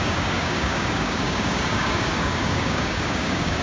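Steady, even rush of water and hall din in an indoor water park, with the wave pool churning.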